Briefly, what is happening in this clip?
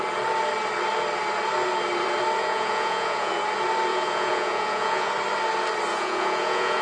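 Karaca Mastermaid Chef Pro 1750 W stand mixer running.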